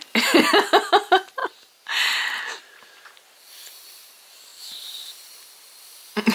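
A quick run of short vocal sounds about half a second in, followed by a breathy hiss, with another brief vocal sound near the end.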